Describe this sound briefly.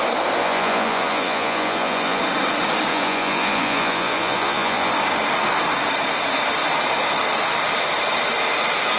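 Lockheed Martin F-35A's Pratt & Whitney F135 jet engine running, a steady loud rush of jet noise with a high-pitched whine held at several even pitches.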